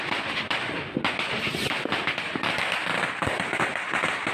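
Fireworks and firecrackers going off all around, a dense, irregular string of overlapping bangs and cracks several a second.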